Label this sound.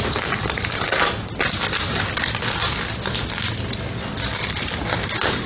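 plastic wrap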